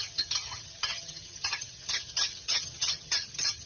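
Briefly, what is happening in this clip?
Minced garlic sizzling in hot cooking oil in a metal wok, being sautéed toward golden brown.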